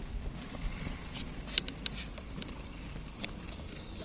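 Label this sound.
wind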